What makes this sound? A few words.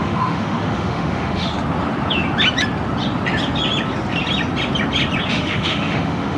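birds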